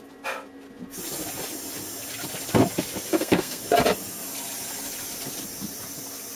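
Kitchen tap turned on about half a second in, water running steadily into a sink, with a few sharp clatters of things being handled in it a couple of seconds later.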